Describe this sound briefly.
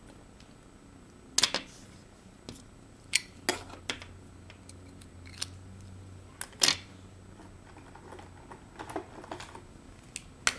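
Art markers being handled while colouring: scattered sharp plastic clicks and taps as markers are capped, uncapped, swapped and set down, about eight in all.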